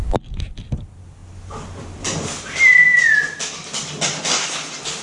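Camera being handled while it is set up, with a few knocks and rubs at the start. Then a run of short breathy puffs and, near the middle, one short high-pitched tone that falls slightly.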